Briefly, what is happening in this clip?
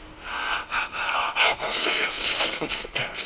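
A person gasping and breathing hard through the mouth while eating a mouthful of spicy gochujang-braised pork and radish.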